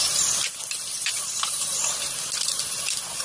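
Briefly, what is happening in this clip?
Steady high insect drone with scattered sharp taps and knocks.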